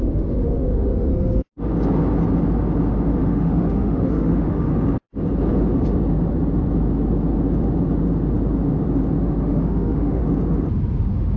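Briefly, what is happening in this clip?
Jet airliner engine and airflow noise heard inside the passenger cabin: a loud, steady rumble.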